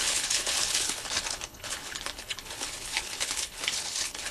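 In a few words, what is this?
plastic bag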